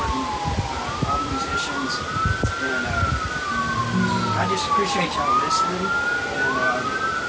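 Emergency-vehicle siren wailing. Its pitch rises quickly and then falls slowly, over and over every two to three seconds, with two wails overlapping and out of step.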